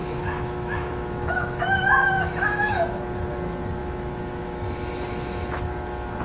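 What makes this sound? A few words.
rooster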